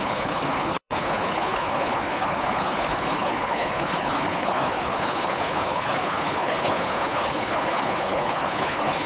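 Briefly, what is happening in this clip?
Steady in-flight cabin noise of a Boeing 767 airliner: a continuous hiss and rumble of airflow and jet engines.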